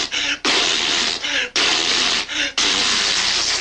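A man making loud wordless noises with his mouth and voice, about five spluttering blurts in a row with short breaks, cut off sharply at the end.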